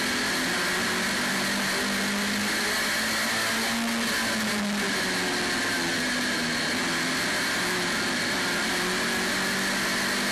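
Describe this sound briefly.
Saloon stock car's engine heard from inside the cockpit during a race, its pitch rising and falling again and again as the car revs up and backs off around the track.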